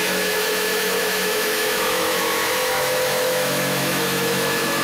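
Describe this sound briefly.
Corded electric jigsaw cutting through the plastic lid of a Coleman cooler, its motor and blade running loudly.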